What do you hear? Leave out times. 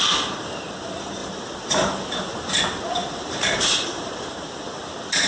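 Utility knife scoring the plastic insulation of electrical wire, slowly and carefully so as not to cut the copper.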